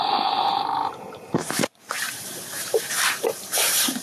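A young macaque's drawn-out squeal lasting about a second, followed by a couple of sharp knocks and then a few short, faint chirps.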